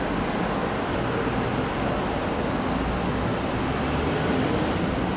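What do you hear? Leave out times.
Steady noise of city road traffic mixed with an MTR M-Train electric metro train rolling slowly along an elevated track.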